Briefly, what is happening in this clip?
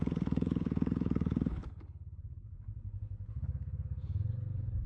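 Mini bike engine running as it is ridden, with a dense rapid beat.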